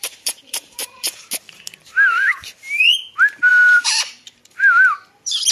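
Indian ringneck parakeet clicking, about four sharp clicks a second, then giving a series of short whistles, some wavering, one rising and one held steady, ending in a brief harsh squawk.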